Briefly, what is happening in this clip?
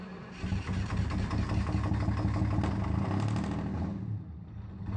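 Detroit Diesel 6V92 two-stroke V6 diesel in a fire engine, cold-started after several very cold days.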